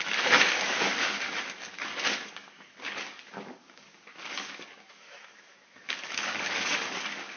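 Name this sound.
clothing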